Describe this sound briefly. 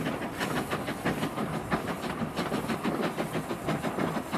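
Steam locomotive hauling a train at speed, heard from an open window of the coach behind it: a steady rapid beat of exhaust and wheels clicking over the rails, under a continuous rush of noise.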